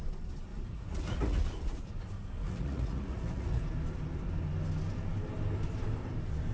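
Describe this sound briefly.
Inside a taxi's cabin on the move: a steady low rumble of engine and road noise.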